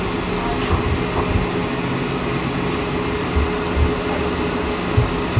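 Cabin noise of a moving city tram: a steady hum with a few fixed tones running under it, and several short low thumps scattered through it as the car rides over the track.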